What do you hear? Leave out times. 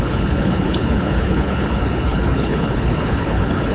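Steady low background rumble with a faint hiss, unchanging throughout, with no distinct sounds standing out.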